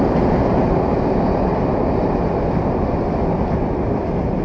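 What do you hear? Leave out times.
ScotRail passenger train crossing the steel Forth Bridge high overhead: a steady, dense rumble of wheels on rail.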